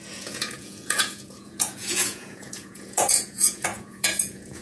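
Metal pressure cooker pan knocking and clinking against a steel mesh strainer and bowl as cooked greens are tipped out to strain: several short clatters, the loudest about three seconds in.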